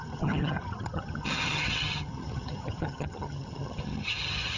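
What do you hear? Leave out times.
Scuba diver breathing through a regulator underwater.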